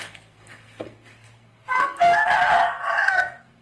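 A rooster crowing once, a loud call of about a second and a half starting about two seconds in, preceded by a couple of small knocks.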